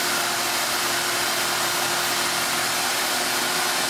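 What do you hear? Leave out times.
A motor-driven machine running steadily at full speed with a high whine and a strong rushing hiss.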